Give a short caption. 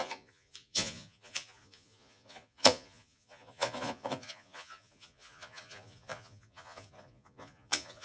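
Sheet-metal optical drive cage with blue plastic clips being unclipped and lifted out of a Dell OptiPlex 7080 small-form-factor chassis. Irregular clicks, taps and metal clatter, with a few sharper knocks.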